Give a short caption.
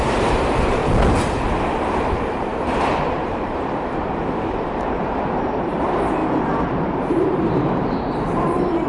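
Toei 10-000 series subway train pulling out of an underground station.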